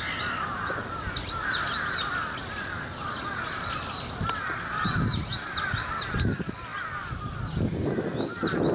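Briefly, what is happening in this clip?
A chorus of many birds calling over one another, with higher repeated chirps above, and a few brief low rumbles.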